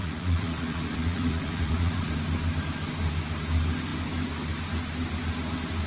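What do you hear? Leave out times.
Electric blower fans inside the inflatable decorations running together: a steady low hum with a rush of air over it.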